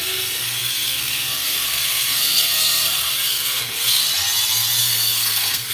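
Corded angle grinder cutting through the steel cabinet of an ATM: a loud, steady screech of the disc on sheet metal over the motor's hum. It starts suddenly just after the beginning, eases briefly about three and a half seconds in, and stops shortly before the end.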